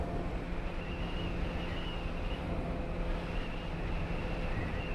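Motorcycle ridden at steady motorway speed: a constant engine hum under heavy wind rush on the camera's microphone.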